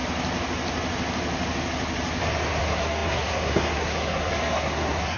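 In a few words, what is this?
forklift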